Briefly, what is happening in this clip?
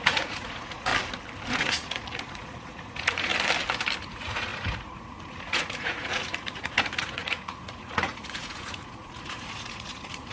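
Instant-noodle cooking: a pot of water at a rolling boil as the noodle block goes in, with a run of crinkly rustling and clicks from the noodle and seasoning packets being torn and squeezed. Later come two sharp clicks of cookware.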